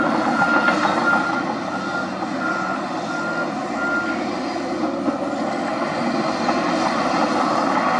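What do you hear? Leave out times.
Diesel engines of a Shantui crawler bulldozer and an SDLG wheel loader running steadily under load as they push rock and dirt.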